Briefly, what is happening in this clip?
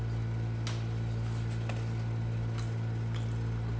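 Steady low hum of a running room appliance, with a few faint clicks as a person chews sticky rice cake.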